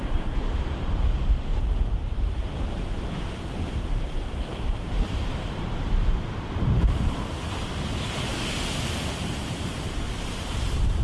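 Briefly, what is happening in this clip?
Storm waves crashing and churning against a concrete seawall, with strong wind buffeting the microphone.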